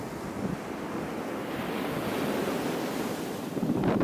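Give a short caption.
Small waves breaking and washing up over a sandy shore, the foam hissing across the sand.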